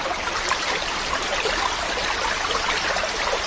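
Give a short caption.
A stream flowing steadily, with a fine, busy trickling and bubbling of water.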